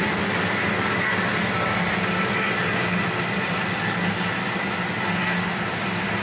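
Baileigh BS23SA semi-automatic horizontal metal-cutting bandsaw running under power, its blade feeding down through a wooden block. It makes a steady machine hum with a faint whine above it, running real nice, real quiet.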